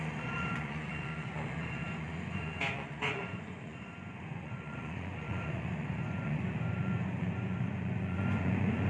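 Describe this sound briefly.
Dump truck reversing, its backup alarm beeping steadily over the running engine.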